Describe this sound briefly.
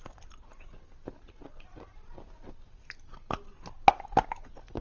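Close-miked eating: crunchy bites and chewing with crackling mouth clicks.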